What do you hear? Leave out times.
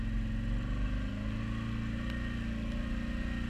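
CFMOTO Terralander 800 ATV's V-twin engine running at low, steady speed while the quad is ridden along a rough forest dirt track.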